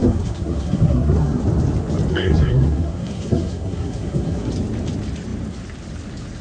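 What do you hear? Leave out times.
Thunder rumbling over heavy rain.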